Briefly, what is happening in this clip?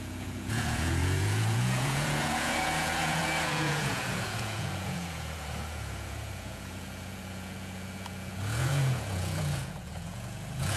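Lada Niva 4x4's engine revving up and down as it is driven over rough off-road ground.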